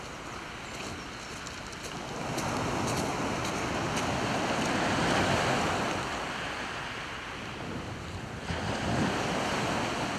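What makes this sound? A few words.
surf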